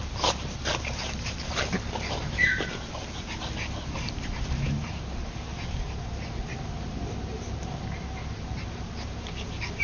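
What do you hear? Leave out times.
French bulldog puppies at play, giving two short high yelps that fall in pitch.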